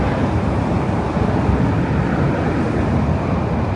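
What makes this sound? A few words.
traffic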